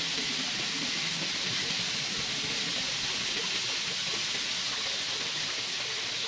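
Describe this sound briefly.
Marinated chicken fillets sizzling steadily on an electric grill plate, an even hiss.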